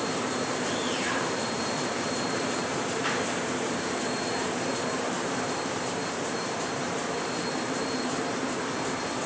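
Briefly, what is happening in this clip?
MAN Roland 306 six-colour sheetfed offset press running, a loud, steady machine noise with a low hum and a thin high whine.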